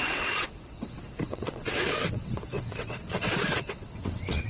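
Cordless drill-driver running in three short spurts about a second and a half apart, driving screws back into the plastic housing of an electric sprayer, with a sharp click near the end.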